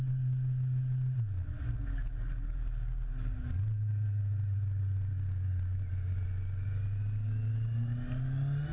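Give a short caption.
Motorcycle engine heard from the handlebars.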